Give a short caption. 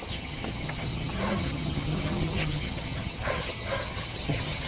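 A steady high-pitched insect chorus, chirring without a break.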